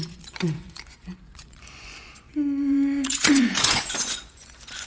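Metal chains and cuffs rattling and clinking as they are worked loose by hand, loudest in a dense run of clinking in the second half. Three short falling grunts of effort come near the start, and a brief steady tone sounds a little before the middle.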